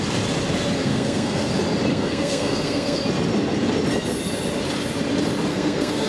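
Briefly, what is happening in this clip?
Cars of a double-stack intermodal freight train rolling past close by: a steady, loud rumble and clatter of steel wheels on rail.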